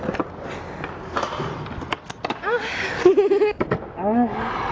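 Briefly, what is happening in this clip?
Stunt scooter wheels rolling over concrete and ramps, with sharp clacks and knocks of the deck and wheels hitting the ground.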